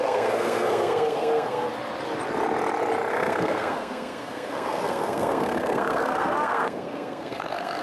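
A northern fur seal colony calling: many seals roar and cry at once in a dense, overlapping din of wavering calls. The sound changes abruptly about six and a half seconds in.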